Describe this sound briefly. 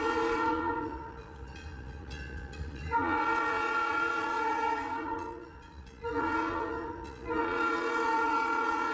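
Southern Pacific 3100, a GE U25B diesel locomotive, sounds its multi-note air horn in the grade-crossing pattern: long, long, short, long.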